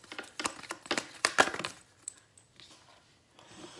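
Tarot deck being shuffled by hand, a quick run of card snaps and taps for about two seconds, then softer handling of the cards as one is drawn.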